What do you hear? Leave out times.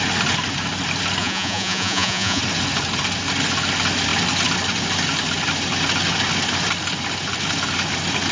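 Kubota DC-95GM combine harvester running steadily with its unloading auger running, grain pouring from the spout into a truck bed; a constant low engine hum under an even mechanical rush.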